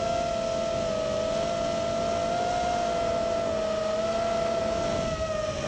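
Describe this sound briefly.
FPV racing quadcopter's electric motors and propellers whining steadily, with the pitch wavering as the throttle changes.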